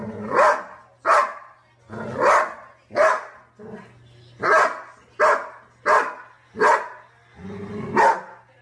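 Golden retriever play-barking at another golden retriever during rough play: about ten short, loud barks, one every second or less.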